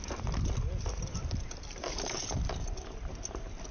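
Close handling sounds as a crappie is unhooked over a mesh fish basket: scattered clicks and knocks, the loudest about two seconds in, over a low rumble.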